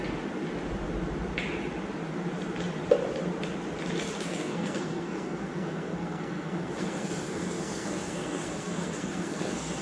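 A screw cap is twisted off a glass bottle and set down with a single sharp click about three seconds in. In the second half, peptone water is poured faintly from the bottle into a plastic sample bag, over a steady low hum of room equipment.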